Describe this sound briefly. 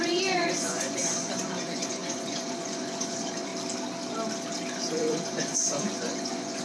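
Steady, loud hum of a hatchery tank's water chiller over the sound of water running through the tank, with a brief sharp tick late on.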